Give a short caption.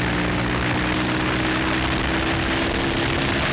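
Classic British motorcycle engine pulling away and accelerating, its note rising through the gears.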